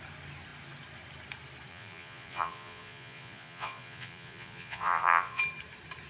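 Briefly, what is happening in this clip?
Jengkol pieces frying in oil in a metal pan: a steady sizzle.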